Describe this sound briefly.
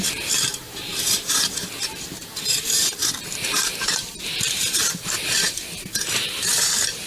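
Metal mason's trowel scraping and digging into loose, dry earth in a series of short, irregular strokes.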